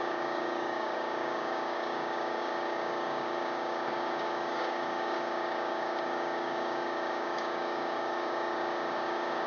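Air compressor running steadily, a constant hum made of many steady tones, with a few faint ticks about midway.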